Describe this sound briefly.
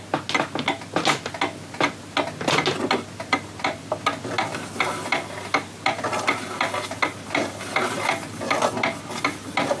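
Pendulum movement of an 1800s mantel alarm clock ticking steadily and evenly as it runs and keeps time.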